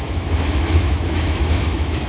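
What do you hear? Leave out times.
R62A subway train running along an elevated steel structure: a steady low rumble.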